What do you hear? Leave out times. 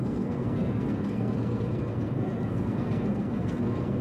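Cabin noise inside an E257 series 500 electric limited-express train running at speed: a steady rumble of wheels on rails with a low hum underneath.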